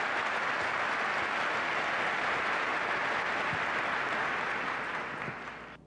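Large audience applauding, a steady dense clapping that tapers off near the end.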